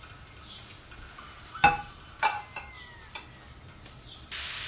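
Two sharp clinks of a frying pan and spatula against a plate as a cooked crepe is slid off, followed by a brief falling scrape. Near the end a steady hiss of crepe batter sizzling in the hot pan starts abruptly.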